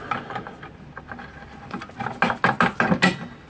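Small parts clicking and rattling on a cordless circular saw as a flat washer and fitting are put back on by hand, with a quick run of sharp clicks about two seconds in.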